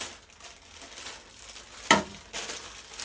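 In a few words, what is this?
paper bag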